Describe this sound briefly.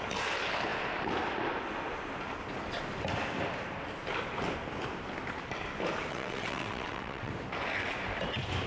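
Ice hockey play: skates scraping across the ice, with sharp clacks of sticks and puck at irregular moments.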